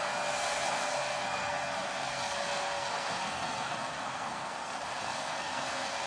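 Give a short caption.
Claas Lexion 7500 combine harvester working in barley.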